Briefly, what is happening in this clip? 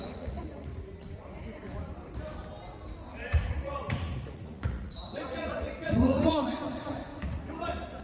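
A basketball being dribbled and bouncing on a hardwood gym floor during play, with voices calling out and echoing around a large hall.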